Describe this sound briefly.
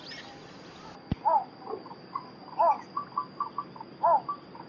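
Small bittern calling.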